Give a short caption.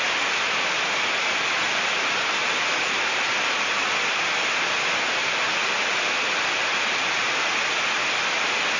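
Jet engine running on a test stand.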